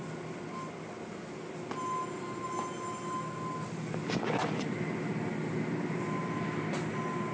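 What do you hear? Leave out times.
Automatic car wash machinery running.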